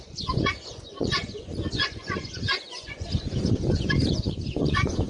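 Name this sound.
guinea fowl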